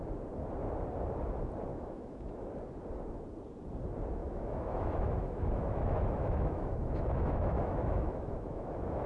Meyrueis, France - Wind in fir
An isolated fir is suffering in a strong wind.
30 April 2016